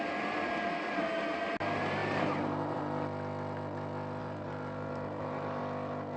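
Krups bean-to-cup espresso machine at work. For about two seconds its grinder motor whirs with a high whine. Then, after a click, it switches to a steady low buzzing hum from the pump as espresso pours from the spout into the cup.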